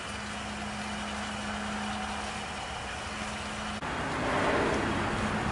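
Steady vehicle engine and outdoor background noise with a steady hum. An abrupt cut about three and a half seconds in changes it to a louder, hissier noise.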